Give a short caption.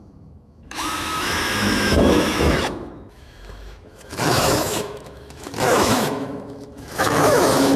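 Cordless drill pre-drilling fastener holes through thin painted sheet-metal gable trim.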